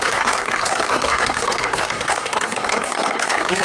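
A group of people applauding: dense, steady hand clapping.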